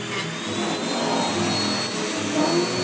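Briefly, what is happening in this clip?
Handheld rotary tool with a sanding drum running at high speed, a steady high whine over a grinding rasp as it sands the edge of a leather bag.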